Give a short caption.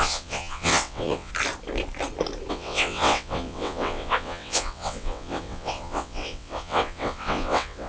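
A person biting and chewing dessert food: a dense, continuous run of small crunchy bites and mouth sounds.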